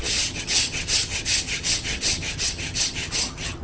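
Quick, short, gentle breaths in and out through both nostrils, a rapid run of about five sniffing strokes a second from a breathing exercise, growing fainter near the end.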